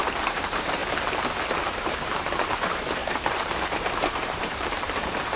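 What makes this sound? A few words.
rain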